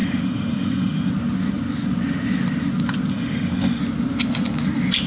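Steady low background rumble, with a few small wet clicks about four to five seconds in as a baby sucks and mouths its fist.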